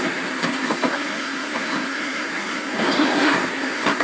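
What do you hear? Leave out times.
Motenergy ME1004 brushed DC motor driving a converted Craftsman lawn tractor, with a steady electric whine over the rattle of the drive.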